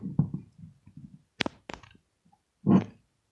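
Hands handling a small plastic Campark 4K action camera: two sharp clicks close together a little before the middle, with short rustling bursts at the start and about two and a half seconds in.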